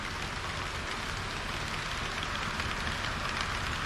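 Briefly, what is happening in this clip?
HO-scale model trains, a KiHa 40-series railcar and an EH200 electric locomotive with tank wagons, running on sectional track.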